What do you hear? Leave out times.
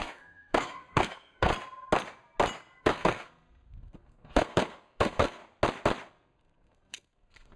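Open-division competition pistol fired in fast strings of pairs.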